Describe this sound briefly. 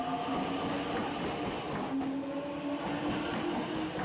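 A Keio 1000 series electric train pulling away from a station platform, its traction motors whining in two tones that climb slowly in pitch as it gathers speed. The wheels click over the rail joints now and then.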